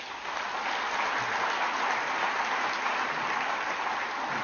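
Audience applauding, a dense patter of many hands clapping that swells up quickly, holds steady, and tapers off near the end.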